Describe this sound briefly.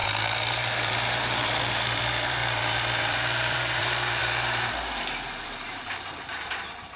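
New Holland TT55 tractor's diesel engine running while it pulls a cultivator through the field.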